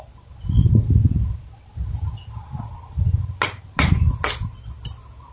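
A knife working a dry palm branch: four sharp cracks in quick succession near the end, over low rumbling gusts of wind on the microphone.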